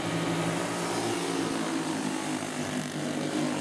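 A pack of dirt racing karts with small single-cylinder flathead engines running hard around the track, a steady buzzing drone of several engines at once.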